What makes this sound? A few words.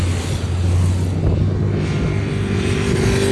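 motorcycle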